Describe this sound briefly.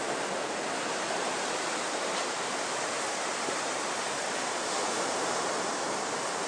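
Rough storm surf breaking and washing up a sandy beach, a steady loud roar of waves.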